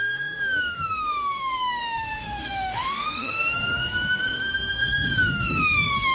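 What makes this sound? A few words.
siren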